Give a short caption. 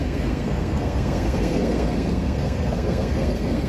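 Freight train cars rolling past close by.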